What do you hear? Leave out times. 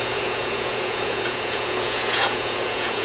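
Silicone spatula folding macaron batter in a stainless steel bowl. Two soft scraping swishes come first.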